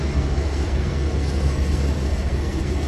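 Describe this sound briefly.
CSX diesel freight train approaching and passing, its locomotive engine and rolling wheels growing louder over a low rumble.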